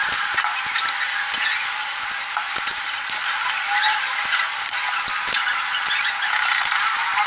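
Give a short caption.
Scattered light clicks and taps of plastic parts on a JBL Pulse Bluetooth speaker's housing being handled and fitted back together by hand, over a faint steady background hiss.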